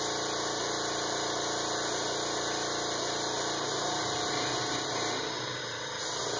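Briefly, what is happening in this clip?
A spray gun hisses steadily as it lays down clear coat, over the constant hum of a small tankless direct-air compressor (a 'tufão'). Having no reservoir, the compressor runs the whole time it feeds the gun.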